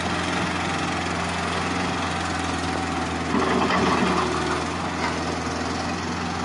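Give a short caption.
Hitachi Zaxis 110 MF excavator's diesel engine running steadily as it works.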